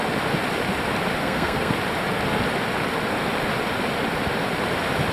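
Beehive Geyser erupting: a steady rushing hiss of water and steam.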